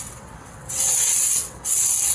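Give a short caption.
Hose-fed spray gun spraying onto foam board in repeated hissing spurts.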